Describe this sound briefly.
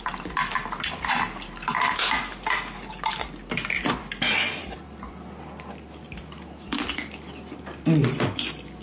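Utensils clinking and scraping on plates while snow crab meat and rice are picked at and scooped.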